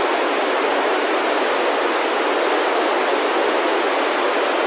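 Steady FM static hiss from a handheld VHF radio tuned to the ISS downlink on 145.800 MHz, with no signal coming through between the astronaut's answers.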